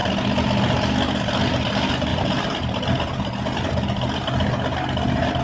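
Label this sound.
monster truck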